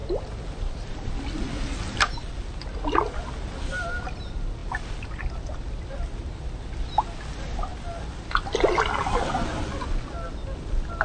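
Wooden canoe paddle working in calm water: scattered drips and small splashes from the blade, with a fuller, sloshing stroke about nine seconds in.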